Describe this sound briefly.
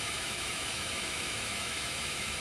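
Canister gas pocket stove burning steadily with an even hiss under a lidded pot of heating water, with a low, uneven rumble of wind underneath.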